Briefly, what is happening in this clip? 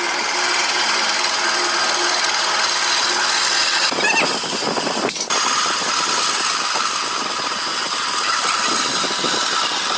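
Bandsaw running with a steady motor whine while its blade cuts a thick wooden board along curved lines.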